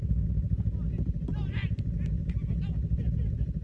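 Snowmobile engines running at idle, a steady low rumble. A few short high-pitched calls come around a second and one and a half seconds in.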